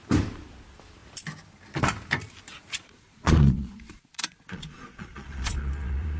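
Getting into a Mazda MX-5: keys rattle and a few knocks, the loudest about three and a half seconds in as the door shuts; about a second later the engine starts and settles into a steady idle, in an underground car park.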